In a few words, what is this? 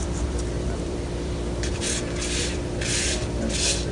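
paintbrush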